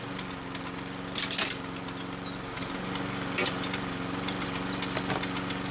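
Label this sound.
electric motor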